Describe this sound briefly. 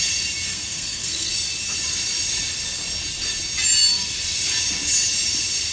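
Steel wheels of covered hopper cars squealing against the rail as a freight train rolls through a curve.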